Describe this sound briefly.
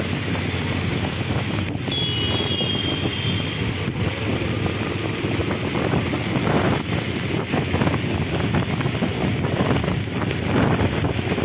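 Steady road noise from a vehicle driving on a rain-soaked road, tyres on wet tarmac mixed with wind buffeting the microphone.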